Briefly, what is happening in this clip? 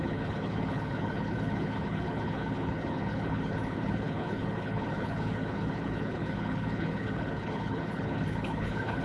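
John Deere 5055D tractor's three-cylinder diesel engine running steadily at a constant speed.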